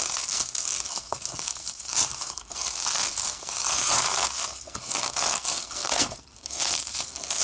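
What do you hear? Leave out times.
Plastic bubble wrap being crinkled and pulled off a cube box by hand: a continuous loud crackling.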